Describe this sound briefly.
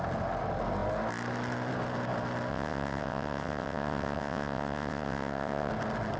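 Polaris ACE side-by-side's engine running while driving over sand, a steady drone.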